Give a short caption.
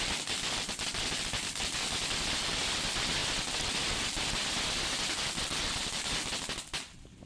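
Fireworks going off at close range.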